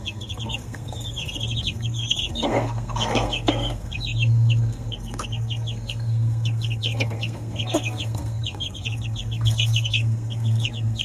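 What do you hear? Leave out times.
Silkie chicks peeping in rapid runs of short high notes as they eat, with a few brief knocks now and then and a low steady hum underneath.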